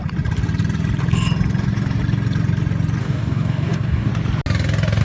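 Motorized bangka outrigger boat's engine running steadily at low speed, a fast, even putter. It drops out for an instant near the end, then carries on.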